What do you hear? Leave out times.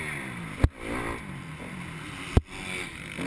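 Dirt bike engine on a motocross track, heard from a camera mounted on the bike, revving up and dropping back again and again as the rider accelerates and shifts, with wind noise.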